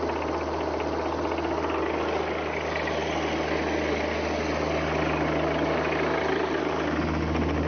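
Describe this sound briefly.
Kubota KX121-3 mini excavator's diesel engine running steadily, with a knocking diesel clatter.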